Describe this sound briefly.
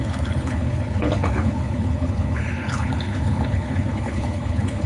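Brewed tea poured from a stainless steel Turkish double teapot into a ceramic mug.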